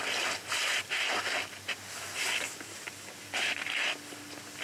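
Fishing line being hauled in hand over hand from a hole in the ice, with a fish hooked on the end: a run of short swishes at uneven gaps of about half a second to a second, one for each pull of line through the hands.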